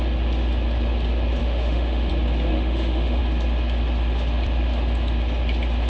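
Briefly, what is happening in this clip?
Steady low background hum with a few scattered faint clicks.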